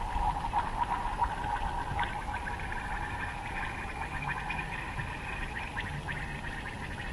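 Thin lake ice near the shore ticking and crackling over a faint, steady ringing tone.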